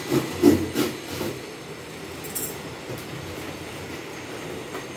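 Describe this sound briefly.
Large cardboard sheets being slid, scraped and folded on a tiled floor while a glass item is packed.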